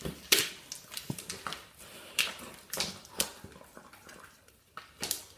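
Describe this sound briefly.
A greyhound gnawing a large raw marrow bone: irregular sharp clicks, cracks and scrapes of teeth on bone, with some knocks as the bone shifts on the tiled floor.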